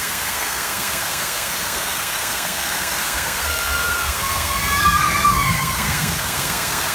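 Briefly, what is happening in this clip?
Steady rush of water pouring down a log flume's lift chute.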